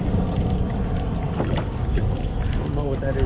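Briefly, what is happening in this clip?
Steady wind and water noise around a small drifting fishing boat.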